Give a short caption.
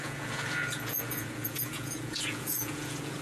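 Eating at a shared meal: scattered small clicks and taps of hands and spoons on plates and glasses.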